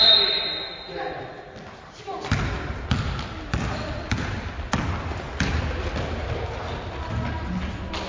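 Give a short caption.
Basketball bouncing on a gym floor in repeated knocks.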